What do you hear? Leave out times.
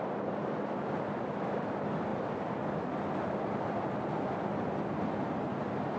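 Motorboat running steadily at cruising speed, its engine a constant low hum under the rush of water along the hull and wind on the microphone.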